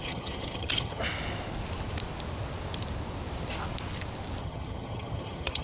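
Small wood campfire burning, with a few sharp isolated pops, the loudest about half a second in, over a faint steady hiss. A brief rustle of sticks being handled comes near the end.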